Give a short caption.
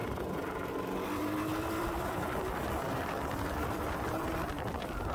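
Yamaha RD350 31K's two-stroke parallel-twin engine running.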